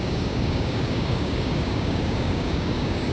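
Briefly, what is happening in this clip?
Loud, steady rush of water pouring out through a dam's spillway gates and churning into the river below.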